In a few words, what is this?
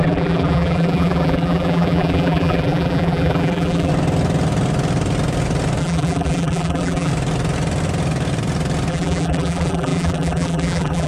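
boat engine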